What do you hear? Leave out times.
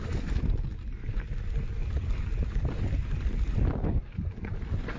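Wind buffeting the camera microphone, with the tyres rolling over a dirt trail and the mountain bike knocking and rattling over bumps on a fast descent.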